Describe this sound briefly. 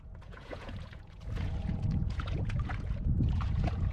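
A hooked striped bass thrashing at the surface in shallow water, with repeated splashing and sloshing as it is landed by hand at the rocky shore.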